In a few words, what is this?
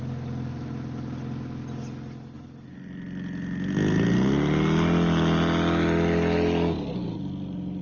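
rally car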